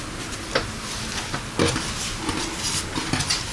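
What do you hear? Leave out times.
A polyester golf polo being handled by hand, its fabric rustling and swishing as it is spread out and smoothed on a tabletop. Small ticks of hands brushing the fabric and surface are scattered through it.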